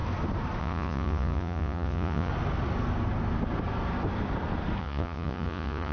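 Auto-rickshaw on the move: its small engine running, with wind rushing over the open sides and buffeting the microphone. A steady, loud rumble.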